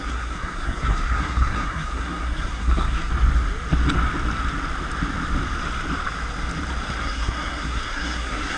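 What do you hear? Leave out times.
River water rushing and splashing around a moving canoe in riffles, with wind rumbling on the microphone.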